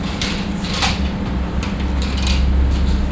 cologne, griechenpforte, bäckerei
in einer bäckerei mittags, verkäuferin und tütenrascheln
soundmap nrw - social ambiences - sound in public spaces - in & outdoor nearfield recordings